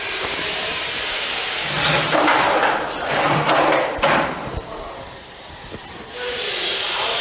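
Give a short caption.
Russell's viper hissing loudly in long, drawn-out breaths, one after another.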